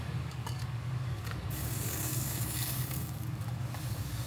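Kitchen work at a bank of clay dizi pots: a few light clinks as the pots are handled and a brief hiss about two seconds in, over a steady low hum.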